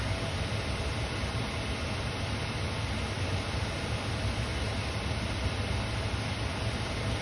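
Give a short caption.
Steady low rumble inside a parked vehicle's cabin with its engine idling.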